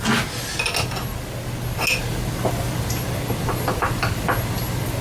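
A few light metal clicks and taps from handling a small open-end wrench at the end of a mini mill's X-axis table, the loudest about two seconds in, with a cluster of small clicks near four seconds. A steady low hum runs underneath.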